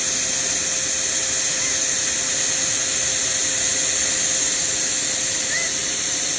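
Snow machine's blower running steadily, a loud even hiss with a faint steady hum underneath, as it blows artificial snowflakes over the display.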